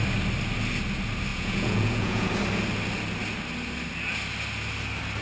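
Boat engine droning steadily as the hull runs through choppy water, with rushing spray and wind on the microphone; the sound gets suddenly louder near the end.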